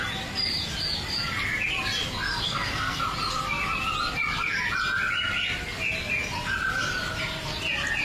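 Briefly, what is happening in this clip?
Many white-rumped shamas (murai batu) calling and singing together in a colony breeding aviary: a steady chorus of overlapping chirps and short whistled phrases, some sliding in pitch, over a faint low background hum.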